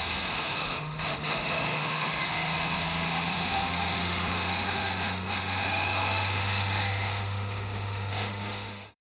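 Porsche 991 GT3 Cup's flat-six engine running steadily at low revs while the car rolls slowly in first gear, heard from inside the cockpit. It cuts off abruptly near the end.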